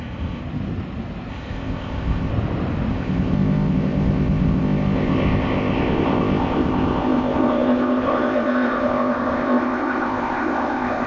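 Captrain class 335 diesel locomotive hauling a freight train as it approaches through the underground station. A low rumble grows louder from about three seconds in, and the engine's note rises gently in pitch through the second half.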